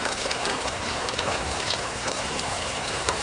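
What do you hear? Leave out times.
Babbling brook trickling steadily, layered with the sharp, irregular pops and crackles of a wood fire and a faint steady chirring of crickets.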